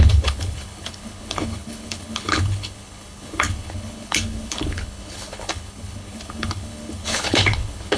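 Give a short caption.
Irregular knocks, clunks and clicks of metal tools and chainsaw parts being handled and set down on a workbench, with a few heavier thuds among lighter clicks. A faint steady low hum runs underneath.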